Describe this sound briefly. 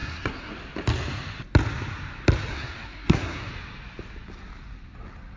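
Basketball being dribbled on a wooden gym floor: sharp bounces with a short echo after each.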